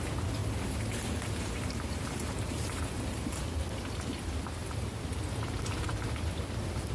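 Muscovy ducklings dabbling with their bills in a muddy puddle: faint wet clicking and pattering, over a low steady hum.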